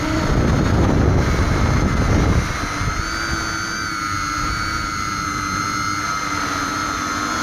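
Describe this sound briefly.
A small scratch-built quadcopter's four brushless motors and propellers whining steadily, heard from the camera on its frame, their pitch wavering slightly as the throttle shifts.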